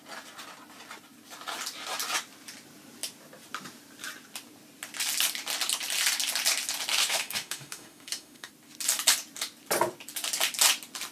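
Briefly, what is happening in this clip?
Minecraft blind-box packaging being opened by hand: the small cardboard box and the wrapper inside are handled, torn and crinkled in scattered clicks and rustles.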